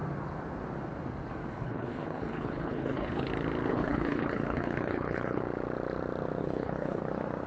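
A motor vehicle's engine passing by: it swells about three and a half seconds in, is loudest around five and a half seconds in, and fades toward the end, over a steady background hum of traffic.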